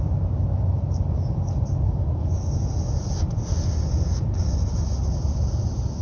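Paintbrush stroking oil paint across a canvas, a soft scratchy rasp that starts about two and a half seconds in, with a few brief ticks, over a steady low rumble.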